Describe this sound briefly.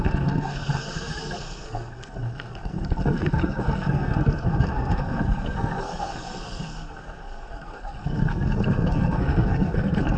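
Scuba breathing heard underwater through a demand regulator: a low rush of exhaled bubbles.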